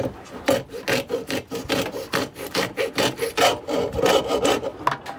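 Hacksaw cutting through an old sink drain pipe with steady back-and-forth strokes, about three a second.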